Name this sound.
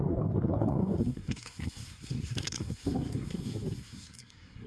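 leash clip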